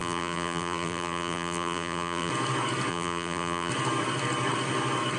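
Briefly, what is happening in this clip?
Hamilton Beach stand mixer running steadily, its motor humming as the beater works a thick cake batter in a stainless steel bowl.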